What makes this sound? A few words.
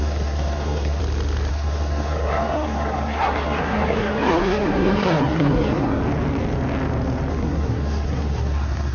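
jet engine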